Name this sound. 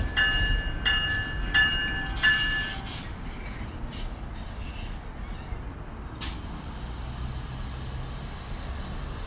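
train bell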